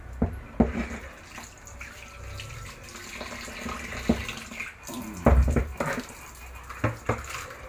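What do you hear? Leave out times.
Hands mixing moistened chicken and pig feed in a metal basin: wet mash squelching and grain rustling, with irregular knocks and scrapes against the basin.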